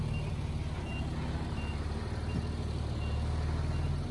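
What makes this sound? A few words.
construction machinery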